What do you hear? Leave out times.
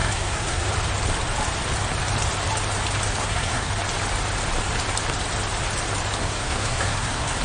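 Steady rain falling and pattering on surfaces.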